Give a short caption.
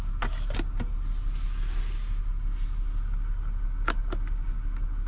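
1994 Lexus ES300 (V6) on the move: a steady low rumble of engine and road.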